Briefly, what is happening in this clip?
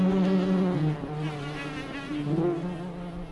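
Cockchafer (May beetle) buzzing in flight: a low droning hum that swells and falls.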